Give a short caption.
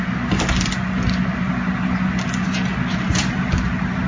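Scattered light clicks and rattles as cats bat and tug a door-hanger toy against a door.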